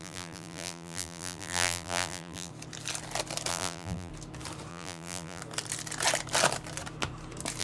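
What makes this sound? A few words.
plastic wrapper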